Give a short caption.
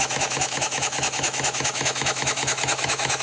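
Model horizontal live-steam engine running fast under steam, its exhaust chuffing in a quick, even rhythm with the knock of worn, sloppy main bearings.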